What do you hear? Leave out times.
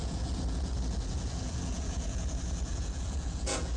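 CSX diesel freight locomotives passing with a heavy low engine rumble that fades as they pull away and tank cars follow.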